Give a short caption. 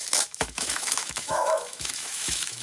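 Cellophane shrink-wrap crinkling and crackling as it is peeled off a cardboard box.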